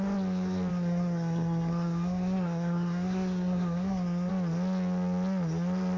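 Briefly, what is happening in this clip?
Quadcopter's electric motors and propellers buzzing loudly and without a break, picked up close by the onboard camera: a strong steady low hum with higher overtones that waver slightly up and down in pitch.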